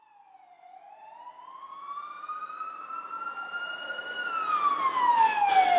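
A wailing siren fading in from silence and growing louder, its pitch sliding down, rising slowly for a few seconds, falling, then rising again. A fainter second sliding tone overlaps it at first, and a few sharp clicks come in near the end.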